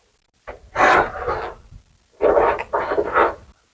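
A car hood being released and lifted open: two spells of faint metal scraping and rubbing, one about a second in and a longer one in the second half.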